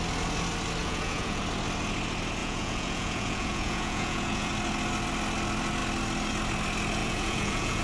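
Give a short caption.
A jet fuel truck's engine idling steadily, a constant low running note with no revving.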